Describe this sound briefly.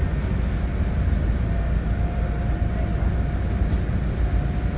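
Double-decker bus heard from inside the passenger cabin.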